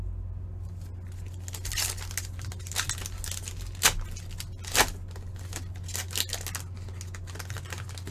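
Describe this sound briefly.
A 2020-21 Upper Deck Series 1 hockey card pack being torn open, its wrapper crinkling.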